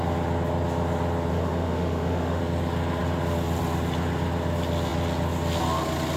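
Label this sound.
wood chipper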